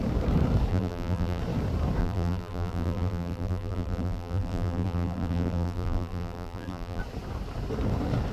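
Strong wind buffeting the microphone, a loud low rumbling noise that rises and falls in gusts.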